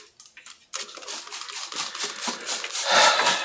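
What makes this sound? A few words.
paintbrush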